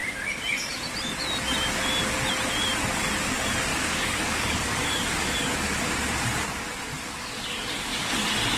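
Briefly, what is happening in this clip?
Steady rush of a flowing stream, with small birds chirping over it.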